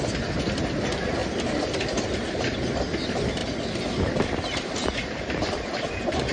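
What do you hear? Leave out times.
Loaded sugarcane bins of a narrow-gauge cane train rolling steadily past: a continuous rumble of wagon wheels on rail, dotted with many short clicks and knocks.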